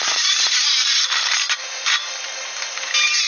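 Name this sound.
circular saw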